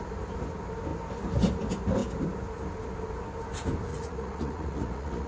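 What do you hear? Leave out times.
Steady hum of laundry-room machinery.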